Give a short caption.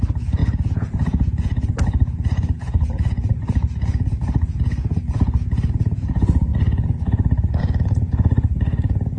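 Puma purring steadily while having its cheek and chin scratched, a continuous low, pulsing rumble: the cat is content.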